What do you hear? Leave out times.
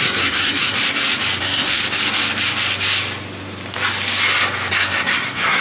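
Hand sanding with 220-grit sandpaper on a sanding block, rubbed briskly back and forth along the groove of a painted metal fender, with two short pauses. The paint is being scuffed for primer, not taken down to bare metal.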